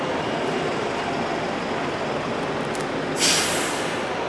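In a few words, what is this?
bus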